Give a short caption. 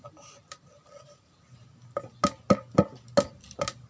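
Machete blade chopping and shaving a thin bamboo stick held against a wooden block.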